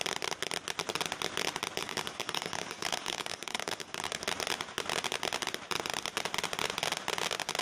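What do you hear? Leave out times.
Maxsem GP-262 Beautiful Fountain, a ground pyrotechnic fountain, spraying sparks with a loud hiss.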